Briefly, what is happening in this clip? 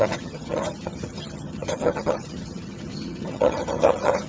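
Pen writing on paper.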